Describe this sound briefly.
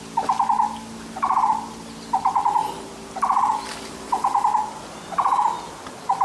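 Taiwan barbet calling.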